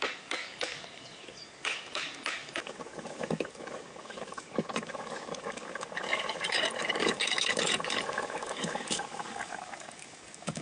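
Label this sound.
wood carving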